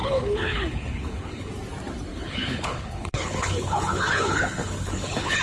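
Voices without clear words, with high sliding vocal sounds like a child's; an abrupt break a little past halfway, after which more high voice-like sounds follow.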